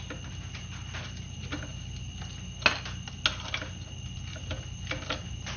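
Scattered sharp metallic clicks and clinks of a wrench tightening the nut on a dirt bike's swing-arm pivot bolt, clustered around three seconds in and again near the end, over a steady low hum.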